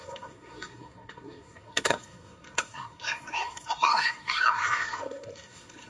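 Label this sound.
spinning top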